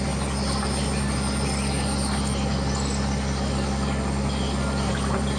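Steady night insect chorus: a continuous high cricket trill over a low, steady hum.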